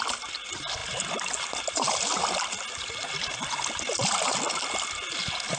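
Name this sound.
kayak paddling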